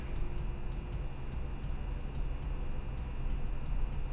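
Computer mouse clicking quietly and irregularly, about three to four small clicks a second, as the chart is moved along.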